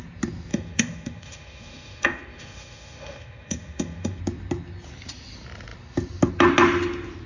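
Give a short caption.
Ball-peen hammer tapping metal at a car's front wheel hub, on the axle nut and cotter pin.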